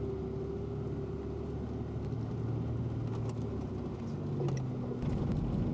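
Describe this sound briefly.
Four-wheel-drive's engine running steadily at low speed on a rough dirt track, heard from inside the vehicle.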